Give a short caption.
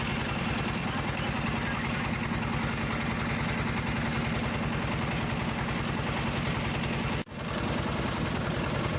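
Small passenger boat's engine running steadily under way, with an even rapid pulsing.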